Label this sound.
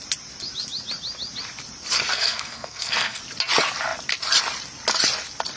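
hand mixing food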